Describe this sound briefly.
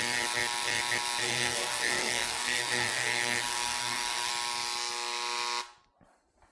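Electric Dremel engraver buzzing steadily as its engraving tip cuts lettering through a paper label into a plastic battery case.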